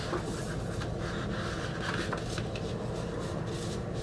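A cardboard LP jacket and its paper sleeve rustling and sliding as a vinyl record is worked out of it, with one light click about a third of a second in. A steady low hum runs underneath.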